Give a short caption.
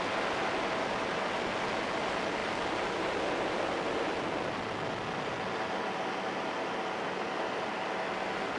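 Powered parachute's engine and propeller running steadily in cruise, heard from on board the aircraft.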